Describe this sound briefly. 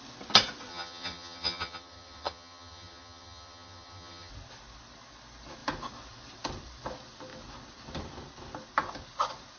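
Acorn-flour-coated zucchini slices sizzling in a nonstick frying pan, with two spatulas clicking and scraping against the pan at irregular intervals as the slices are turned.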